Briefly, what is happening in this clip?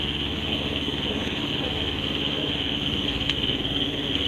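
A sailboat's engine running steadily as the boat motors out of harbour, an even, unchanging hum.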